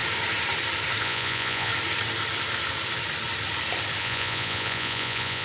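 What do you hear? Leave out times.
Chicken pieces sizzling as they fry in oil in a non-stick pot.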